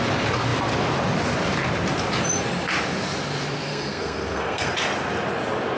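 A heavy wooden door being pushed open and swinging, giving a handful of short knocks and clunks over a steady background hubbub.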